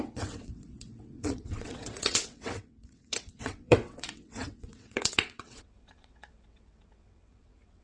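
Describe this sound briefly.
Thick yellow slime being pressed and squeezed by hand, giving an uneven run of sticky clicks and pops.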